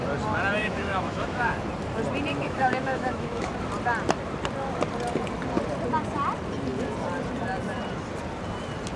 Cais da Estiva, Porto, Portugal - Cais da Estiva, Porto, turistas
Turistas no Cais da Estiva, Ribeira, Portugal. Mapa Sonoro do rio Douro. Singing in Ribeira, Porto. Douro River Sound Map
28 August 2011